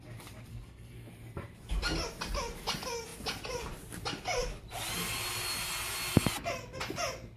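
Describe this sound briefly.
A corgi chewing a plush squeaky toy, setting off a rapid run of short squeaks.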